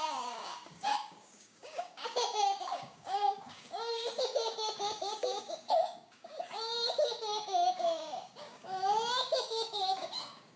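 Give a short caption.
A baby laughing in repeated bursts of giggles and belly laughs.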